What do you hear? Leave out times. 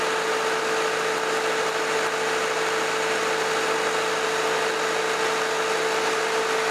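Case IH P85 power unit's four-cylinder diesel engine running steadily under load, driving an irrigation well pump through a driveshaft and right-angle gear head. It keeps an even, unchanging hum with a strong steady tone.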